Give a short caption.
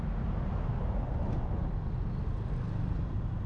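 Riding a motorbike in traffic: a steady low rumble of engine, road and wind noise, with other vehicles swelling past a few times.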